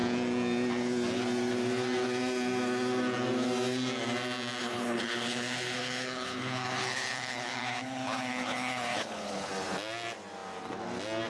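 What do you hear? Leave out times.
Several off-road race buggy engines running at once, revving up and dropping back again and again as the buggies accelerate and lift off.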